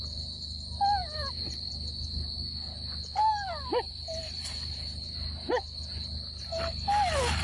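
Young macaques giving short coo calls that fall in pitch, about five of them, over a steady high insect drone. A brief rustling noise near the end.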